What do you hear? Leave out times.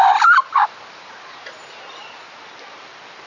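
Lyrebird singing a rapid medley of its repertoire.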